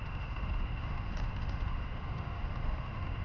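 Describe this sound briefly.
Motorcycle engine running steadily while riding over a rough dirt road, with a heavy low rumble and a steady whine, and a few short knocks and rattles from bumps.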